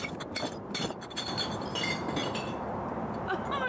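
Empty glass beer bottles clinking and knocking as they are fed one after another into a bottle bank, with a quick run of sharp glass clinks in the first two and a half seconds.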